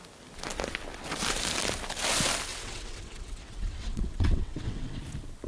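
Footsteps on the forest floor with fern fronds rustling and brushing against legs as someone walks through them. The rustling is strongest in the first half, and heavier low footfalls come later.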